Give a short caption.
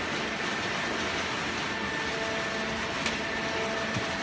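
Industrial horizontal hydraulic baler running.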